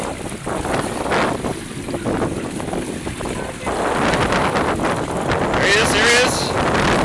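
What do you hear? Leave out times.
Wind buffeting the microphone over water rushing along a small outboard-powered boat.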